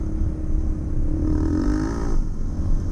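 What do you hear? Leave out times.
Quad (ATV) engine running under way, heard from the machine itself, its revs climbing and dropping several times as the rider throttles along the rough track, with wind rumble on the microphone.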